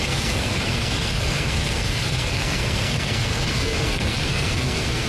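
Potatoes and meat frying in a pan over a wood fire, a steady sizzle over a low rumble.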